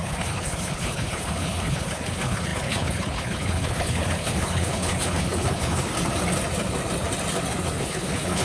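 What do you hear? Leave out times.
Kubota DC-105X combine harvester's diesel engine running steadily while the machine cuts rice, its drone carrying throughout.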